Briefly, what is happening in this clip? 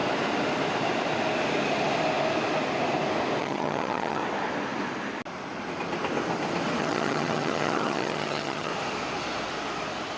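JR West 221 series electric trains running on the line: the loud, steady rolling noise of a train passing.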